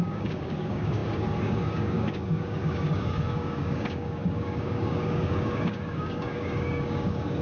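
Interior noise of a coach bus on the move: the engine and tyres on a wet road make a steady, loud rumble, with a faint steady hum that joins about two seconds in.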